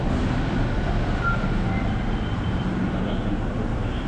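Steady car engine and road noise heard from inside the cabin as the car moves slowly.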